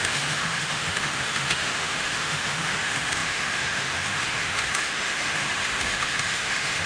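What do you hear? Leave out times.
A Bachmann model freight train running along the layout track: a steady hiss and hum of the model's wheels and motor. Rapid fine clicking comes in as the intermodal container wagons pass.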